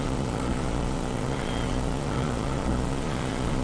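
Steady electrical mains hum, with a couple of faint ticks.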